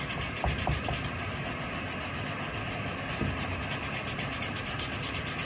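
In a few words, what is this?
tortillon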